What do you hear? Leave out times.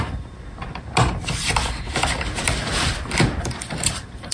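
Screws being undone from a laptop's bottom case by hand and screwdriver: irregular small clicks, taps and rubs of metal on the case.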